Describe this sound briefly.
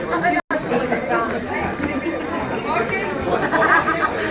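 Crowd chatter: many guests talking at once.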